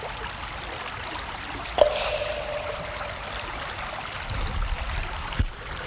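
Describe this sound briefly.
Water splashing and running over rocks, a steady rushing hiss.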